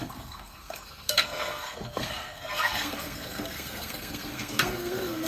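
Metal ladle stirring watery dal in a metal pot, the liquid sloshing, with a few sharp clinks of the ladle against the pot.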